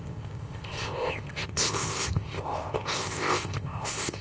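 Spaghetti being slurped off chopsticks in several short slurps, the strongest a little under two seconds in, about three seconds in and about four seconds in, over a faint steady low hum.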